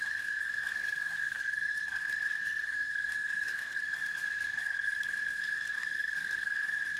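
Insects, crickets by the sound, trilling without a break on one high, steady pitch, with faint rapid ticking underneath.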